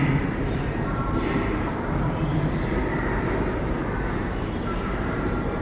Oberkassel, Düsseldorf, Deutschland - Düsseldorf, Stoschek Collection, video installation
At the ground floor of the exhibition hall inside the left side of the hall. The sound of a three parted video installation. Recorded during the exhibition numer six - flaming creatures.
This recording is part of the exhibition project - sonic states
soundmap nrw - topographic field recordings, social ambiences and art places
Düsseldorf, Germany